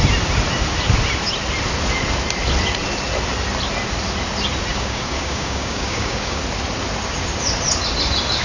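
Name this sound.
bird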